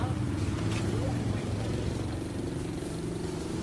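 A vehicle engine idling with a steady low hum, with a voice trailing off just at the start.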